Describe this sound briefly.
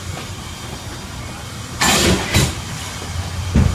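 Street traffic: a steady low engine hum.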